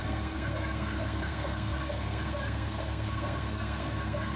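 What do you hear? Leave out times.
Tractor-driven grain thresher running steadily, powered by a Farmtrac tractor's engine: a deep continuous drone with a steady hum and a regular knocking rattle from the machine, with threshed grain pouring into a steel trolley.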